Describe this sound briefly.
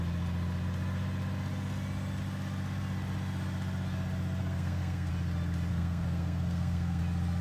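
Nissan Patrol's diesel engine running at low revs while stuck in mud, its pitch drifting slowly up and down.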